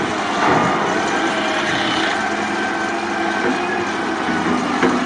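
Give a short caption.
Measuring tram car 5521 running on the track: a steady running noise with several held tones and a few sharp clicks or knocks.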